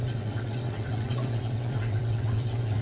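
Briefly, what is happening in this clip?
A steady low appliance hum comes on suddenly and holds an even pitch. Over it are a few light clicks of a spoon against a glass baking dish as cheese stuffing is spooned into chicken breasts.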